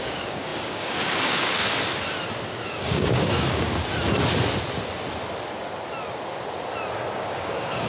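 Rushing ambient noise that swells and fades several times in slow gusts, with faint short chirps scattered over it.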